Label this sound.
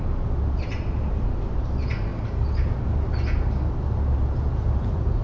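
bird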